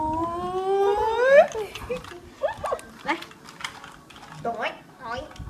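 Baby vocalizing: one long squeal that climbs slowly in pitch and then shoots up at its loudest point, followed by a few short rising squeaks and coos.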